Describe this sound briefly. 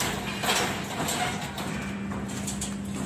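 A crane-slung bundle of scaffold pipes knocking and clattering against itself and its chains as workers guide it, over a steady low hum.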